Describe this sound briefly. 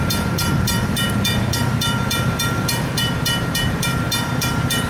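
A ride-on 7.5-inch gauge miniature train approaching on its track. Its locomotive's motor runs with a steady whine and a low hum, over rapid, even clicking, and the sound grows louder as the train nears.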